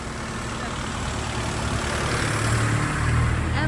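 A road vehicle passing on the street: engine hum and tyre noise grow steadily louder and are loudest near the end.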